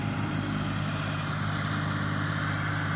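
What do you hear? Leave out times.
Diesel farm tractor engines running steadily, hauling a trolley loaded with sugarcane across soft field ground.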